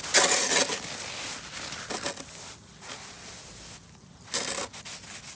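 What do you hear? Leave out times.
Scraping and rubbing of toy cars being moved by hand: three short scrapes.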